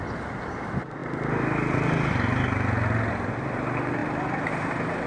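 Street traffic: a motor vehicle's engine passes close by, swelling about one and a half seconds in and easing off after a couple of seconds, over steady traffic hum. A brief click about a second in.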